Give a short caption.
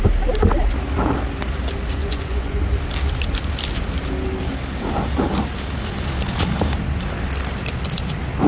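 Irregular light clicks, taps and rustles of hands handling succulent cuttings and a cutting knife.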